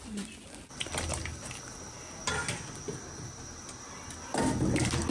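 Cookware and utensils being handled, with light clinks and knocks and then a louder knock and clatter about four and a half seconds in.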